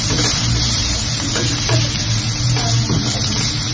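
Chopped onions, garlic and cumin sizzling in a little oil in a nonstick frying pan, with a silicone spatula scraping and stirring them around the pan.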